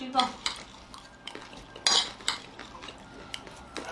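A spoon and a fork clinking and scraping against plates while eating, scattered short clicks with the loudest about two seconds in.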